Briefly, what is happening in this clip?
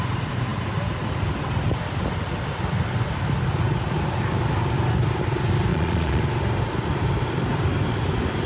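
Motorbike engine running at a steady cruising speed, heard from the rider's seat as a constant low rumble with road noise. A faint whine drifts slowly up and down in pitch, and there are a couple of light knocks.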